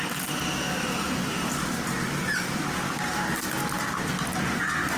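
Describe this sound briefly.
A pet budgie playing: scattered small clicks and taps.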